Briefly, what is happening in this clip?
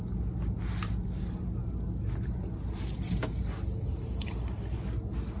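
Steady low rumble throughout.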